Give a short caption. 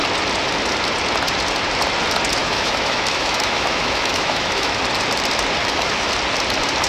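Heavy rain pouring down steadily in a cloudburst.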